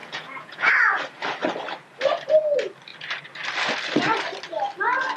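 Indistinct voices, with short gliding, coo-like vocal sounds, and a rustle of wrapping paper about four seconds in.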